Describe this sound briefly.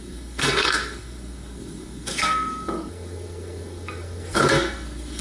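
Hand tools and small metal parts clinking, tapping and scraping on a bench grinder's painted steel switch housing as a toggle switch is fitted and its nut threaded on. A few sharp clinks.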